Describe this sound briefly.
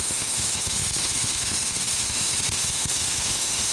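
Electric welding arc on a small pipe, crackling and hissing steadily in one unbroken run with sparks spattering.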